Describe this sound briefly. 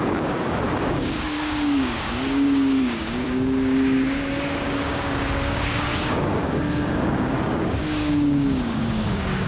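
Kawasaki ZX10R's inline-four engine under way at speed, its pitch climbing steadily through the gears and dropping back as the throttle is closed.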